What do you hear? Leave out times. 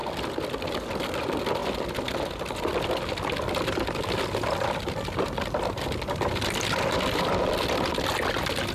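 Plastic balls clattering against each other and water splashing as a hand stirs through a tub of balls floating in water.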